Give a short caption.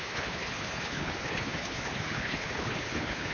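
Heavy rain falling steadily on waterlogged ground and foliage: a dense, even hiss, with a few low rumbling swells that rise and fade.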